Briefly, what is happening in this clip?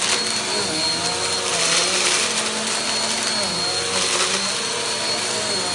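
Vacuum cleaner running over carpet, its motor pitch dipping and recovering with each push-and-pull stroke, under a steady high whine.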